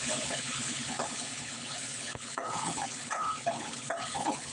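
Chopped vegetables sizzling in hot oil in a stainless-steel kadai while a steel spoon stirs them, scraping and clinking against the pan several times in the second half.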